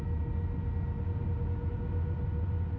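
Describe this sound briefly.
Jet airliner cabin noise during a low approach, heard from a seat by the wing: a steady rumble of engines and airflow with a few steady engine whines held on top.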